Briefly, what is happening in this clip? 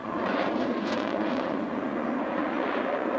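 F-14 Tomcat fighter's twin jet engines heard from the ground as the jet manoeuvres overhead.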